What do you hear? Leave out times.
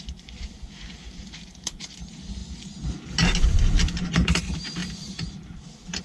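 Small metal electrical fittings, a cable connector and its lock nut, clicking and rattling as they are handled and threaded together.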